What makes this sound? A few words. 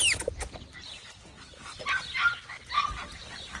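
puppy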